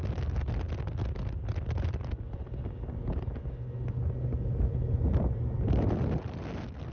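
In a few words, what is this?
race boat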